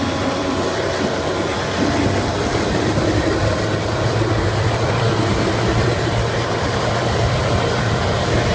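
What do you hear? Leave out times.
Quad (ATV) engine running steadily under way, with a constant hum and wind and dirt noise over it.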